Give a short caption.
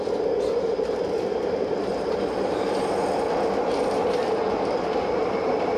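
Taoyuan Airport MRT commuter train running on its rails: a steady rumble of wheels on track, with a faint steady high whine and occasional light clicks.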